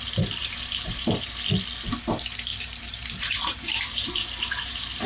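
Kitchen faucet running a thin steady stream into the sink drain, with scattered short taps and splashes as hands work under the water.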